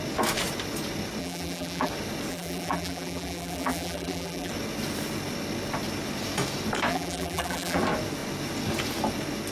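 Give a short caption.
A raw whole duck being handled and turned over in a roasting tray.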